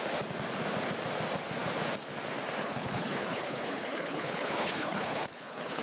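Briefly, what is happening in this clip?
Several machine guns on a firing line firing long, overlapping bursts of automatic fire, making a near-continuous stream of shots.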